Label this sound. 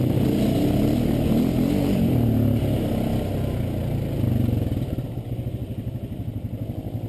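ATV engine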